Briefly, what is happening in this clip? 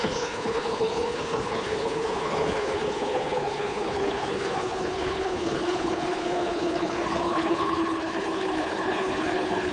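JR E233-3000 series electric train pulling into the platform, its traction motors whining in several tones that fall steadily in pitch as it slows.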